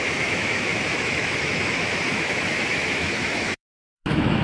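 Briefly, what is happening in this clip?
A mountain stream rushing over boulders in a steady white-water cascade.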